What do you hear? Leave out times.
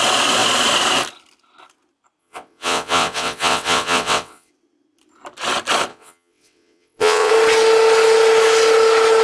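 Power drill turning a countersink bit into an aluminium motor mount, cutting countersinks into the screw holes. It comes in short stuttering bursts.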